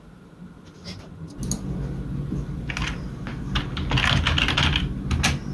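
Computer keyboard typing: a few scattered keystrokes, then a quick run of them about three and a half seconds in and one last sharp key press near the end.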